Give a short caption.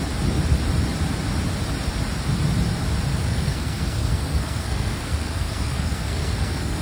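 Heavy rain pouring down, with a low rumble of thunder that swells and fades several times.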